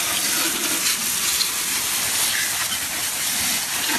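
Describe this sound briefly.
Garden hose pistol-grip spray nozzle spraying water onto an engine bay: a steady hiss of spray splashing on the engine parts.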